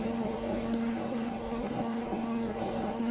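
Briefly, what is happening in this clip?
Steady electrical hum from a Hewlett Packard 6624A bench DC power supply delivering about 0.73 A at 22 V: one strong low tone with many fainter tones above it and a light hiss.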